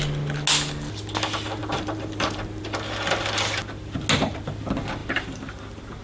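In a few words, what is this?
cable handling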